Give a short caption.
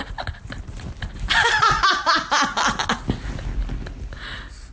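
A woman laughing.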